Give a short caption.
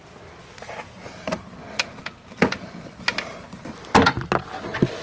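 Plastic interior trim on the rear door of a Lexus GX460 being pried off with a plastic trim tool.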